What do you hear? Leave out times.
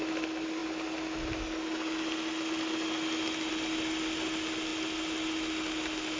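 Electric hand mixer running steadily as it beats cake batter.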